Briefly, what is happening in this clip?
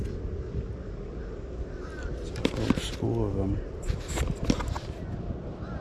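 Birds calling.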